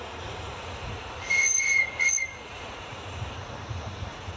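A 7¼-inch gauge miniature steam locomotive's whistle blows twice, a longer toot and then a short one, over a steady hiss of steam.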